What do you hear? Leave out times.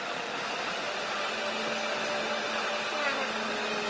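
Steady background noise: an even hiss with a faint low hum running underneath.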